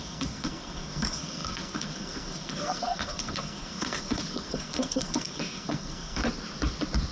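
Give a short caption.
Chickens pecking and scratching: an irregular run of soft, sharp taps.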